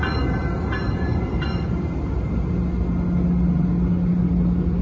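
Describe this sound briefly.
Amtrak passenger train's stainless-steel coaches rolling past at low speed.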